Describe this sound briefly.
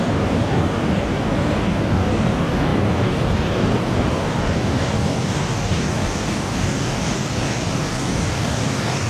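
Waterfall and cascading white water rushing steadily.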